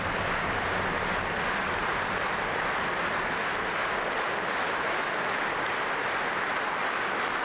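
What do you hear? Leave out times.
A large audience applauding, loud and steady, sustained without a break.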